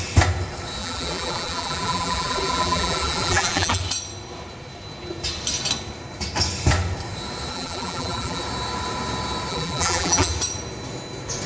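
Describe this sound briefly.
Automatic multi-head bottle filling machine on a conveyor line, working in repeating cycles.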